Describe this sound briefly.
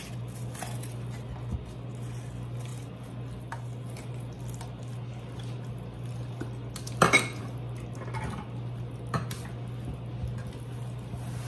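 Occasional light clinks of a wire roasting rack against its roasting pan as a raw turkey is pushed and stuffed on it, over a steady low hum.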